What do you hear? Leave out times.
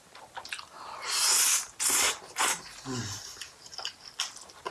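Close-up chewing of stir-fried yakisoba noodles: wet mouth clicks and smacks throughout.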